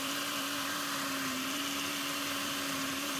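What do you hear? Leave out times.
Countertop blender running, puréeing dried red chiles with water and garlic into a liquid chile sauce.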